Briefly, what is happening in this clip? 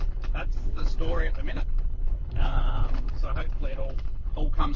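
A man talking inside a moving car's cabin, over a steady low rumble of engine and road noise.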